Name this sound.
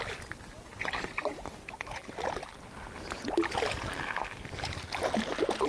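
water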